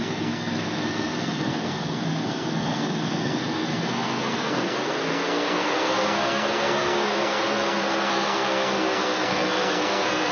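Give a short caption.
Light modified pulling tractor's engine running steadily at a fast idle.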